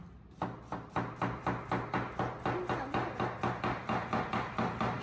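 Kitchen knife chopping food on a cutting board in a fast, steady rhythm of about four strokes a second. The chopping starts after a short pause near the start.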